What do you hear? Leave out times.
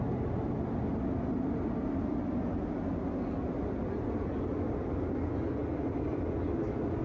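Steady in-flight cabin noise of a Boeing 737-200 in cruise, heard inside the lavatory: an even, low rumble and rush of engines and airflow that does not change.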